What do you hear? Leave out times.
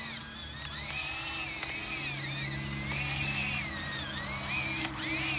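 Radio-controlled Caterpillar bulldozer's electric track motors and gearboxes whining as it pushes snow, the pitch rising and falling with the throttle.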